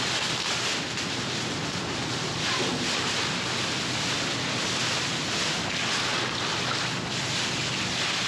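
Wind buffeting the microphone as a steady rushing noise, with the crinkle and rustle of a thin plastic trash bag being handled.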